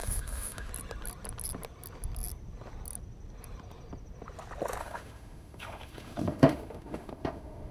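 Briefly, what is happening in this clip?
Light knocks, clicks and rattles from a fishing kayak and its tackle being handled on the water, over a low rumble.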